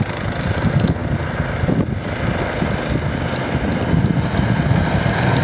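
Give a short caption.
Engine of a Pomor motorised towing dog (tracked snow tug) running as it crawls through deep wet snow.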